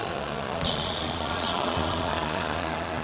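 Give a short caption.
Basketball bouncing on a hardwood gym court, with a few dull thuds and short, high squeaks from players' shoes on the floor.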